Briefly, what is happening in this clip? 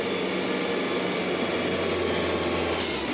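Forklift engine running steadily.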